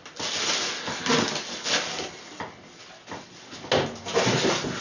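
Plastic wrap crinkling and rustling as plastic-wrapped cookware is handled in its cardboard box, with a sharp knock about four seconds in.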